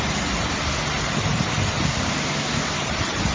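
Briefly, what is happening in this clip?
Touchless truck wash gantry's high-pressure water jets hissing steadily as they spray a lorry, with a low mechanical hum underneath that comes and goes.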